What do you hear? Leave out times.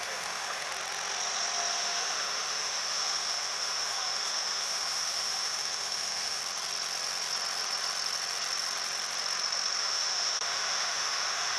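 Class 175 diesel multiple unit standing at the platform with its engines idling: a steady hiss under a high-pitched whine.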